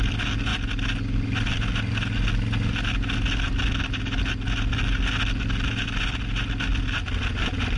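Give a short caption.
Cruiser motorcycle engine running at road speed from the rider's seat, with a steady rush of wind.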